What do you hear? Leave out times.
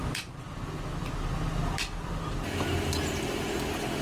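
Metal spoon and fork clicking against a plate a few times while eating, over a steady low hum.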